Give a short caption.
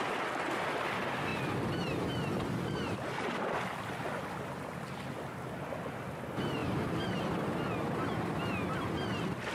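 Ocean surf.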